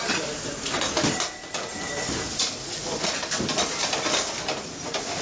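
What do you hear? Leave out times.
Busy professional kitchen during service: steel pots, pans, tongs and plates clinking and knocking over and over, with indistinct voices underneath.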